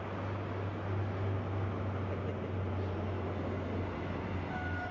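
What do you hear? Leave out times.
Class 43 HST diesel power car and its coaches moving slowly past along the platform: a steady low engine hum over the rumble of the train rolling by.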